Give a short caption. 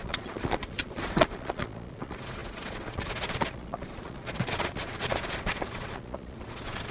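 Bare hands rubbing a beeswax-and-oil leather conditioner into a leather jacket sleeve: irregular soft rubbing and scuffing on the leather, with scattered small clicks.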